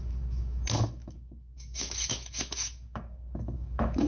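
Spring-loaded desoldering pump (solder sucker) snapping once as it fires over a solder joint, sucking solder off a MOSFET pin on an amplifier board. Scratchy clicks follow, then a louder clatter of knocks near the end as the pump is recocked and handled.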